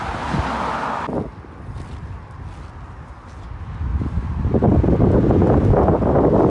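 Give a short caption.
Skateboard rolling over asphalt and paving, a rough rumble that swells and fades with gusts of wind on the microphone, with a few sharp clacks from the board along the way.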